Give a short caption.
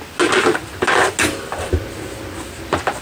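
Plastic birdcage base and tray clattering and knocking as they are handled and fitted together.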